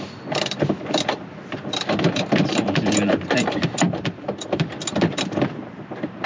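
Ratchet wrench clicking in quick irregular runs while working the mounting bolts of a bucket seat's side-mount bracket, with a few sharper metal knocks among the clicks.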